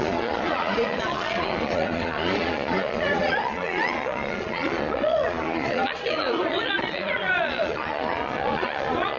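Many people talking at once, with overlapping voices and no single speaker standing out, in a large, busy room.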